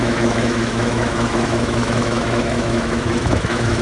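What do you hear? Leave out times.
Ambulance helicopter lifting off and flying overhead.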